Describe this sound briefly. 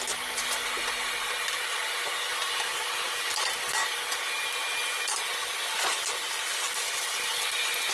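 Oil sizzling steadily in a frying pan as small pieces of food fry, with scattered sharp clicks and taps of a wooden spatula and chopsticks against the pan.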